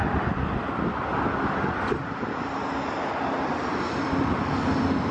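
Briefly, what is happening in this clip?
Amtrak Downeaster passenger train, led by a GE P42 diesel locomotive, crossing a steel deck bridge: a steady diesel engine drone with the running noise of the cars rolling over the bridge.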